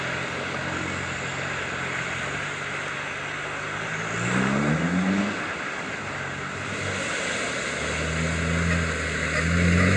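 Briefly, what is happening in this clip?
Off-road 4x4 engines revving and labouring as the vehicles push through a muddy, flooded track, with water and mud splashing around the wheels.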